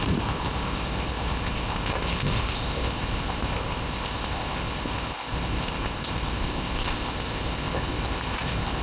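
Water moving against the side of a kayak and a half-submerged camera, with a steady low rumble and a few sharp clicks and knocks. Partway through, the sound breaks off briefly, and the clicks continue while a fishing rod and baitcasting reel are handled.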